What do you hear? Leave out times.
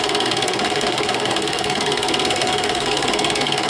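Film projector running: a steady, even mechanical clatter of the film transport, with no other sound over it.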